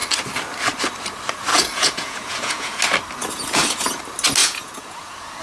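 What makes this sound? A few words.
hard drive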